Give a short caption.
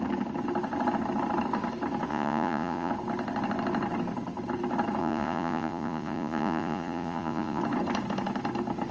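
Wooden treadle spinning wheel running steadily as wool is spun: the drive wheel, flyer and bobbin turning with an even mechanical whir that does not break.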